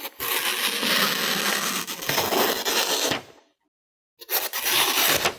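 Freshly sharpened pocket knife blade, a Benchmade Bailout reprofiled to a drop point, slicing through a glossy magazine page: a paper-cutting test of the new edge. One long slicing stretch of about three seconds, then a second, shorter cut past the middle; the cut is smooth.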